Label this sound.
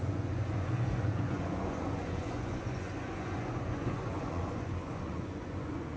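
vehicle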